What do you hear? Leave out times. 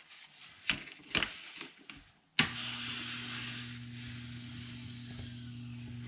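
Proxxon hot-wire foam cutter humming while switched on.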